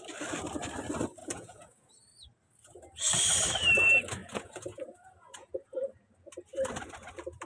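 Pigeons in a loft cooing in short low pulses, several in a row over the second half. About three and a half seconds in, a brief loud flurry of wing flaps with a short falling squeak.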